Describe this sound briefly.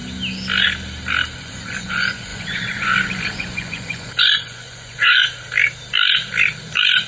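A toucan calling.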